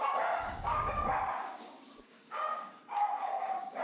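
A dog barking loudly: one long drawn-out call at the start, then three shorter calls in the second half.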